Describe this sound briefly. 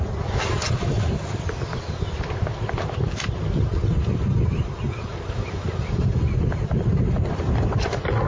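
Wind buffeting the microphone over a low rumble, with water lapping and scattered sharp clicks and knocks from handling the rod and kayak.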